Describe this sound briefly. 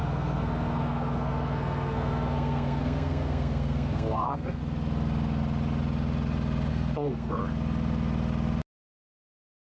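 A truck engine idling steadily with an even, low hum.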